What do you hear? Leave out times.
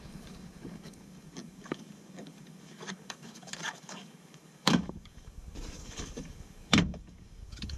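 Plastic interior trim panels of a 2002 Subaru Outback being handled and pulled off, with many small clicks and snaps as the trim clips pop loose.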